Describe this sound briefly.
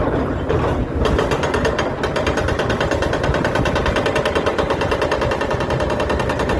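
Hydraulic breaker (hoe ram) on a Caterpillar 314 excavator hammering ledge rock.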